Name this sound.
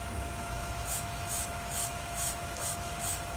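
pencil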